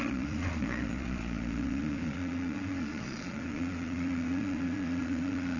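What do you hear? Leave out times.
Cat 320D crawler excavator's diesel engine running steadily under hydraulic load, a constant low hum, while the bucket works the wet earth.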